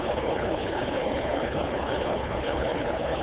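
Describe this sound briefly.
Cummins N14 inline-six diesel in a semi tractor idling steadily while warming up after a cold start in near-freezing weather.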